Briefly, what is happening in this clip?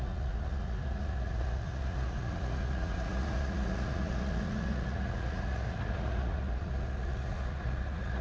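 2015 Harley-Davidson Dyna Low Rider's air-cooled Twin Cam 103 V-twin running under way, its note rising and falling as the throttle opens and closes, with steady wind rush over the handlebar-mounted camera.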